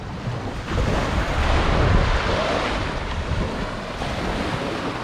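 Small waves washing up on a sandy beach, with wind buffeting the microphone. The wash swells about half a second in and eases off again.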